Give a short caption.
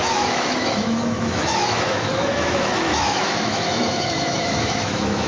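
Live experimental noise performance: a continuous, dense wash of noise with a steady held tone underneath and many wavering, sliding tones over it.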